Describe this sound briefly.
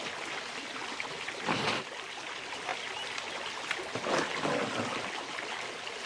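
Wet Quikrete 5000 concrete being dumped into a plastic mould and worked with a trowel: irregular wet slops and scrapes.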